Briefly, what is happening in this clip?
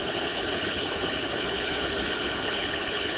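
Motorised dryer-vent cleaning gear running steadily as a rotary brush on a flexible rod scrubs lint out of a clogged dryer vent.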